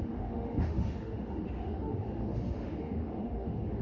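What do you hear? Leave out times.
Osaka Metro 22 series subway car running, heard from inside the car: a steady low rumble of wheels and motors.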